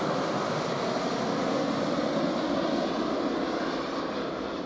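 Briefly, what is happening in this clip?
Airbus A330-300 airliner's jet engines on final approach, a steady whine over a rushing noise that grows louder as the aircraft comes in close.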